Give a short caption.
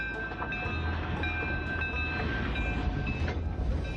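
Passenger car of an excursion train rolling along the track: a steady low rumble with scattered clicks, and high steady squealing tones that break off now and then.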